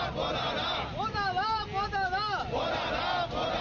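Protest crowd chanting slogans in call and response: the crowd shouts a line together, a single leader shouts the next line, and the crowd answers again near the end.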